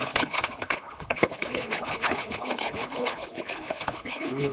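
Coconut being scraped on a hand coconut grater: quick, repeated rasping strokes of the blade through the coconut meat.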